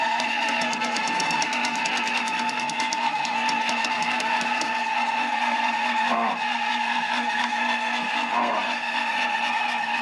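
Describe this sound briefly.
Wall-mounted heater unit's fan running with a steady hum and whine, although it has been switched off.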